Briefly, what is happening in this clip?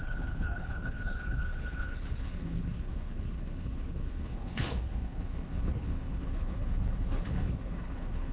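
Subway train running into a station.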